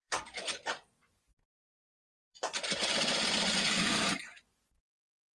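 Industrial lockstitch sewing machine: a brief stutter of a few stitches about half a second in, then a run of about two seconds of steady stitching that stops abruptly.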